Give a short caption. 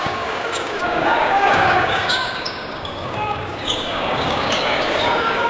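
Live gym sound at a basketball game: a hubbub of many crowd and player voices, with a basketball bouncing on the hardwood court now and then.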